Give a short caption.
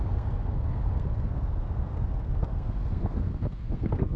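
Wind rushing over the microphone of a bicycle-mounted action camera while riding, mixed with city traffic noise.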